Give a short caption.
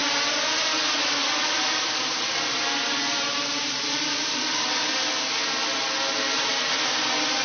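Two small quadrotors flying, their propellers buzzing together in a layered whine whose several pitches keep wavering up and down as the motors change speed.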